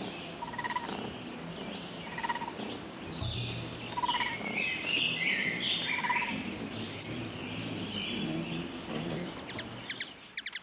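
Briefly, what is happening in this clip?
Ruby-throated hummingbird chip calls.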